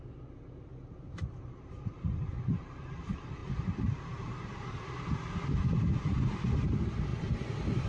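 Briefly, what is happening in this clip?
Skoda Rapid 1.5 diesel engine idling as heard inside the cabin, a steady low hum, with several sharp clicks of switches and controls.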